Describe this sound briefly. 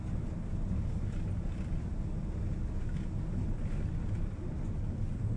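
Hyundai New Super Aerocity city bus driving on the road, its engine and road noise heard from inside the cabin as a steady low rumble.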